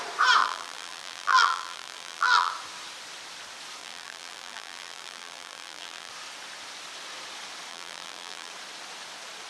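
A crow cawing: three harsh caws about a second apart in the first three seconds, then it stops, leaving a steady background hiss.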